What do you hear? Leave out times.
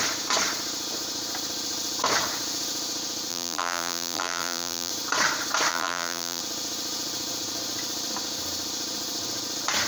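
Nailing into a wooden subfloor deck, most likely a pneumatic framing nailer.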